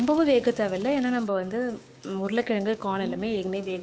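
A woman talking, with a faint sizzle of breadcrumb-coated corn cutlets shallow-frying in oil beneath her voice. Her speech breaks off briefly about halfway through.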